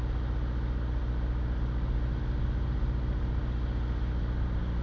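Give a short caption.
A vehicle engine idling steadily with a low hum and rumble, the vehicle standing still.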